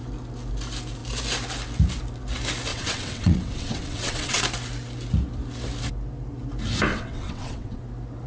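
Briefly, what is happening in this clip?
A spoon scraping and knocking as cauliflower rice is spooned from a pan into a ceramic dish.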